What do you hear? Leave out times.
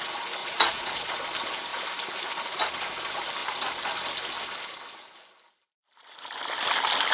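A steady rushing noise, like running water, with a few light clicks.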